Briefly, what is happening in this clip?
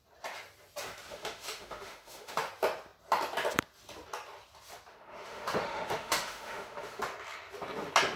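Cardboard toy box and plastic wrapping rustling and crinkling in irregular bursts as a handheld toy is pulled out of its box.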